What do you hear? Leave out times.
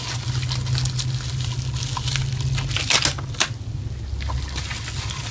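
Plastic bubble wrap crinkling and rustling as it is unwrapped from small parts.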